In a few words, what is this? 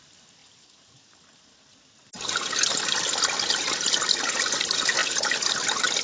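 water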